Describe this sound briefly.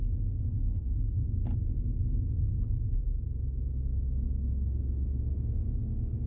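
Strong wind buffeting the microphone.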